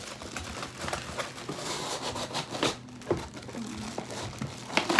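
Clear plastic packaging crinkling and rustling as a wrapped piece is pulled out of a cardboard shipping box, with a few louder, sharp crackles near the end.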